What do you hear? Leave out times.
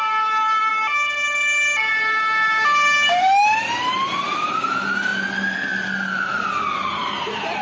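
Fire engine sirens on an emergency run: two wails rising and falling out of step with each other.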